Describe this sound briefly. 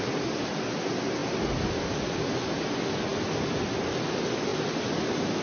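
Heavy rain falling steadily during a thunderstorm: an even, unbroken hiss.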